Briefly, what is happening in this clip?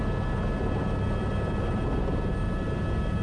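Airbus H125 (AS350 B3e Esquilo) helicopter running steadily: a constant low drone from the rotor and single turboshaft engine, with a steady high whine on top.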